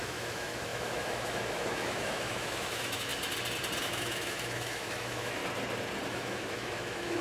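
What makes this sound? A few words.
machinery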